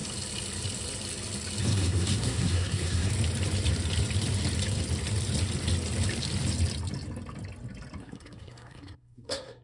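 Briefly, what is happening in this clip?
Tap water running into a stainless-steel sink bowl as hands rub and rinse garlic chives.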